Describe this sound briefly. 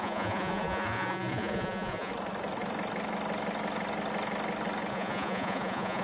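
Mercedes common-rail diesel engine running just after being started.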